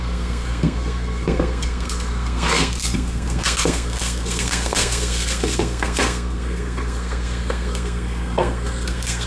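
Hands handling and opening a boxed set of trading card packs (a Court Kings hobby box): scattered short taps, scrapes and rustles of cardboard and plastic, over a steady low hum.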